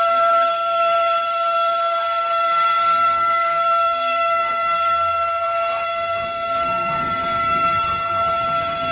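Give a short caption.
Federal Signal Model 5 three-phase outdoor warning siren sounding a steady alert tone: one loud, high, held note with many overtones.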